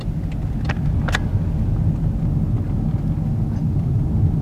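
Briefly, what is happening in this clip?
Steady road and engine rumble heard from inside a moving car's cabin, with a few short clicks.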